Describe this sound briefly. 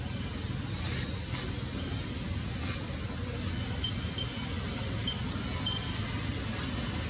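Steady low rumble.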